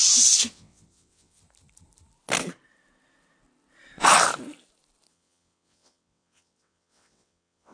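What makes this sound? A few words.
human breath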